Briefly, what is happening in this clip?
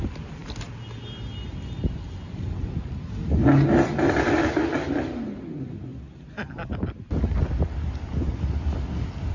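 Performance cars pulling away and passing along a wet city street, their engines revving in several loud swells over the hiss of tyres on the wet road.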